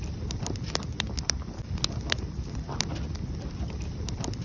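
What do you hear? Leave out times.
Wood logs burning, with a steady low rush from the flames and frequent irregular sharp crackles and pops.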